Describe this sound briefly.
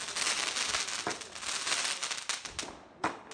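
A '12 shot' multi-shot aerial firework cake firing.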